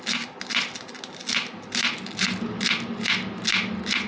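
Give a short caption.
Kitchen knife shredding a cabbage head on a wooden cutting board.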